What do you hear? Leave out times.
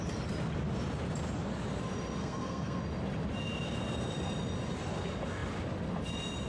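Freight cars being shoved slowly around a curve, with a steady rolling rumble of steel wheels on rail.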